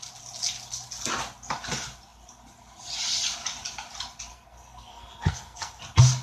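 Cardboard packaging being handled: soft rustling and scraping as a cardboard mailing tube is lifted out of a shipping box, with two dull knocks near the end.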